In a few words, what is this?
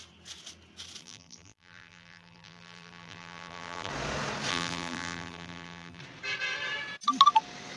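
vehicle engine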